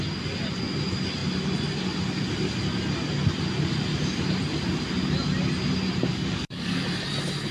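A steady low engine drone from a motor running nearby, over open-air background noise. A single sharp knock comes about three seconds in, and the sound cuts out for an instant near the end.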